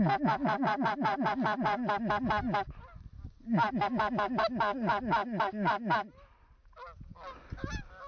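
Geese honking: two long runs of rapid, evenly spaced honks, about six a second, then scattered, looser honks near the end.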